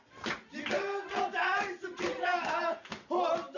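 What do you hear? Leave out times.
A group of men shouting together in loud, rough chorus, with frequent sharp claps throughout.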